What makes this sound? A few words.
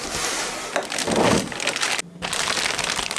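plastic bag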